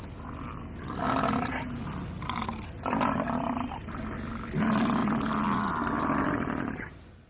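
American bison bellowing: a series of about five deep, drawn-out roars, the longest near the end, then fading out.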